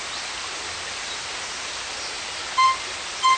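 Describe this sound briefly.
Violin playing short, single high notes.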